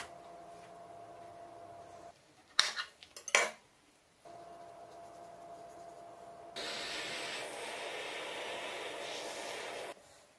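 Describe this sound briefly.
Kitchen utensil sounds from a run of short clips: metal utensils clinking and scraping against a ceramic bowl and a frying pan.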